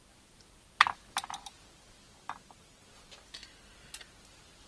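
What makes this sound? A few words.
fly-tying vise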